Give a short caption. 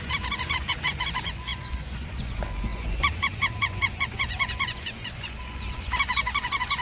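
Waterfowl calling.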